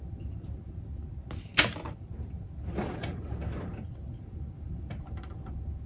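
A single sharp snip a little under two seconds in, the sound of wire cutters trimming the end of a battery lead. It is followed by soft rustling and a few light clicks as the wire and heat-shrink tubing are handled, over a low steady hum.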